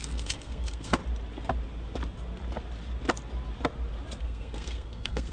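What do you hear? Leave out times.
Footsteps on a paved outdoor path, heard as irregular short knocks, over a steady low rumble.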